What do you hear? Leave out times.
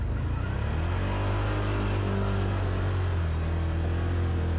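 ATV engine running while under way on a rough trail, its pitch rising and falling with the throttle.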